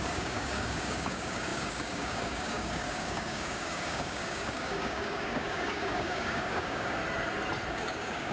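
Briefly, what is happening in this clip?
Narrow-gauge steam tank locomotive and wooden carriages of the Isle of Man Steam Railway on the move.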